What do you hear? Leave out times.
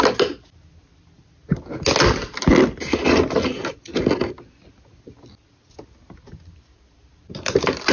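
Cardboard display box doors being pulled open and small plastic blister packs handled.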